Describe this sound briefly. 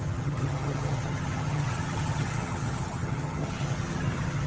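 150 hp outboard motor running steadily with the boat under way at trolling speed, a constant low drone, with the wake water rushing and churning behind the transom.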